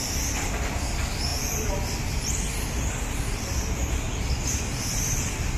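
Electric 1/12-scale RC pan cars lapping a track: high-pitched motor and drivetrain whines that rise and fall as the cars speed up and slow down, over a steady background noise.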